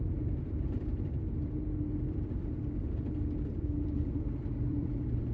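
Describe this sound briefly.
Steady low engine and road rumble of a truck driving on the highway, heard from inside the cab, with a faint steady tone that comes and goes.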